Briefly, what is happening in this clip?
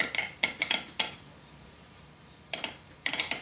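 Small metal parts of a Stanley No. 9 1/2 block plane clicking and clinking as the angle adjuster lever is fitted and worked into place on the plane body. The clicks come in short runs separated by pauses.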